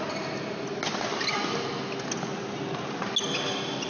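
Badminton rackets striking a shuttlecock in a rally: a sharp hit about a second in and a louder one about three seconds in, with a few fainter taps, over a steady low hum.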